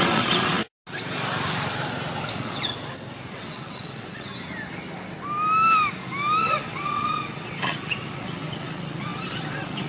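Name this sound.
engine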